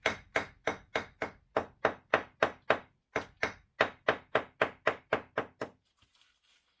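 A small hammer tapping a refractory firebrick into place: quick, even knocks, about three to four a second, with a short break midway, stopping a little after two-thirds through.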